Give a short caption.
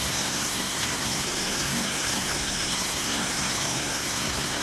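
Salmon frying in a pan on a small wood-burning firebox stove: a faint, steady sizzle with scattered tiny pops.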